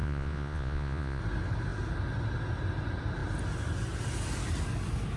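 Steady low rumble inside the cabin of a 2023 BMW XM that is switched on and idling.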